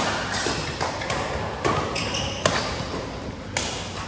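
Badminton rackets striking a shuttlecock in a doubles rally: a run of sharp hits, roughly one a second.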